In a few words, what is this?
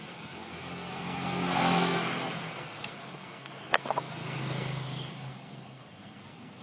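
vehicle engine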